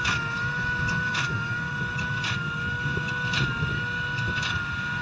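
Case IH Puma 200 CVX's 6.7-litre six-cylinder diesel running under load with a Claas Quadrant 5200 large square baler working behind it: a steady drone with a whine, and a sharp stroke repeating about once a second.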